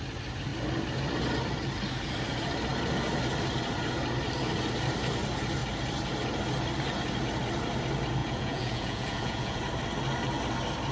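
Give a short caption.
A vehicle engine running steadily at low revs, as a four-wheel-drive ute tows a caravan slowly through deep mud.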